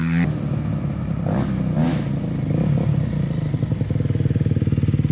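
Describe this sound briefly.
Motocross bike engine revving up and down through the turns, its pitch rising and falling with the throttle.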